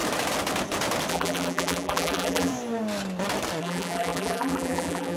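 Audi quattro race car held on the start line at high revs, with a rapid crackle of bangs. About two and a half seconds in, the engine note drops and is blipped up and down.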